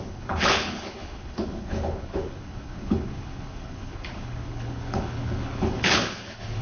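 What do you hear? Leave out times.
Bolts on a 45RFE transmission valve body being worked with a cordless screwdriver on a steel bench.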